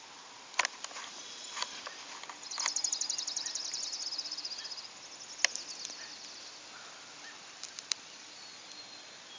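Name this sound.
songbird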